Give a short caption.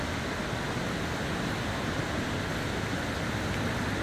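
Steady rushing of the flood-swollen Neckar river, fast turbulent floodwater.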